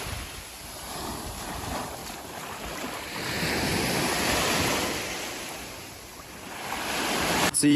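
Sea waves washing up on a beach, the surf rising and falling in slow swells, with wind buffeting the microphone.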